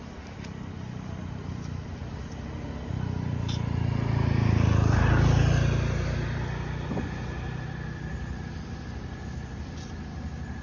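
A road vehicle passing close by: its engine and tyre noise build over a few seconds, peak about five seconds in, then fade away.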